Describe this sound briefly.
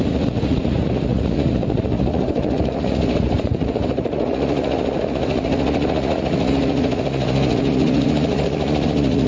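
Helicopter's engine and rotor running as it takes off and moves low over the airfield, heard from a camera on the helicopter itself.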